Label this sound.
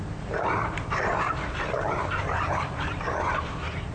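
dog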